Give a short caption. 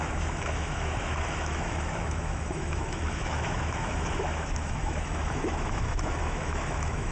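Steady rush of tidal water swirling through the reversing falls, with a steady low rumble underneath and a few faint clicks.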